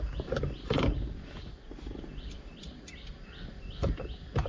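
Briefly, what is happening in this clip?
Plastic console trim and a screwdriver knocking and clicking as a car's centre console is screwed back together.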